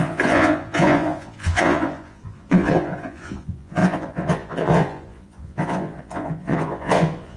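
A beagle knocking and pushing a hard plastic toy about on a hardwood floor against a cabinet base: an irregular run of clacks, knocks and scrapes, mixed with its claws tapping the floor.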